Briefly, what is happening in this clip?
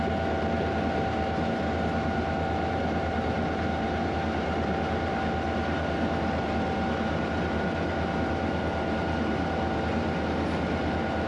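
Cab noise of a Pakistan Railways GMU-15 diesel-electric locomotive heading downhill: the engine runs steadily under a constant whine, with no change through the stretch.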